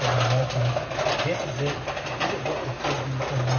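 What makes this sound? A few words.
bird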